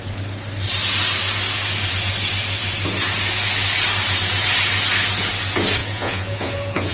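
Shelled cockles tipped into hot sambal in a wok, setting off a loud steady sizzle about half a second in. Near the end a wooden spatula scrapes and stirs them through the sauce.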